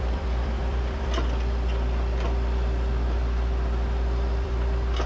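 Bobcat 435 compact excavator's diesel engine running steadily, a constant low hum with a steady mid-pitched whine over it, broken by a few sharp clicks.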